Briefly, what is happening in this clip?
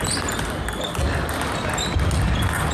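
Table tennis balls clicking irregularly off bats and tables in a large sports hall.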